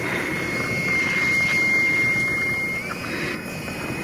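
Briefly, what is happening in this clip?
Electric ducted fan of a Freewing F9F-8 Cougar 80mm RC jet whining at low power while the model taxis, its pitch stepping up and down as the throttle is moved. Wind noise rushes on the microphone underneath.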